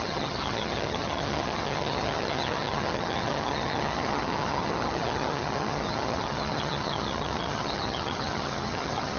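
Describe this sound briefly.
Steady rain hissing.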